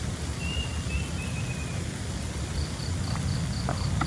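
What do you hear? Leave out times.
Outdoor ambience.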